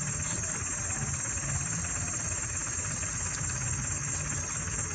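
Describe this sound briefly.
Steady, high-pitched drone of insects.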